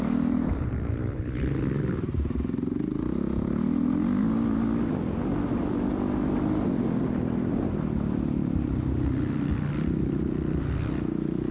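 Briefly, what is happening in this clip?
A motocross dirt bike engine heard from on the bike, revving hard with its pitch climbing and dropping again and again as the rider accelerates and shifts gears. A steady rush of wind noise runs underneath.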